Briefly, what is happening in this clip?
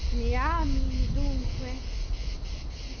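A woman's voice speaking one short question.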